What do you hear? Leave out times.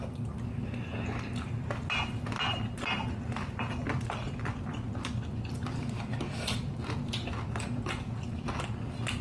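Two people chewing and eating mixed rice (bibimbap).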